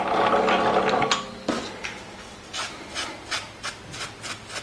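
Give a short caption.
Small metal lathe's carriage and toolpost being wound in by hand toward the work. Metal slides and handwheel rub and click.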